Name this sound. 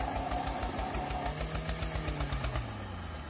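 tractor engine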